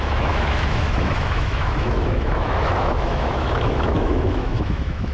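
Wind buffeting an action camera's microphone as a skier moves downhill, a steady low rumble, with skis hissing and scraping over thin, icy snow in swells as they turn.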